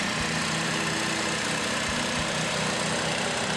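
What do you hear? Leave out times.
Onan Emerald Plus 5000 RV generator set running steadily, loud and even.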